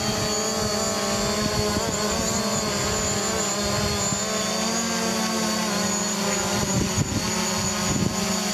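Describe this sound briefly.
Propellers and motors of a DJI Mavic Pro quadcopter hovering close by, a steady whine whose pitch keeps wavering as the motors speed up and slow down to hold position.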